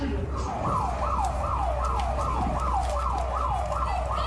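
Emergency vehicle siren on a fast yelp, starting about half a second in: a repeating wail that falls in pitch on each cycle, about three times a second, over a steady low hum.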